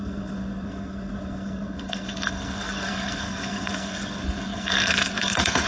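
An elephant shaking a tree: about four and a half seconds in, a rustle of moving branches with a quick run of three or four sharp cracks, over a steady low hum.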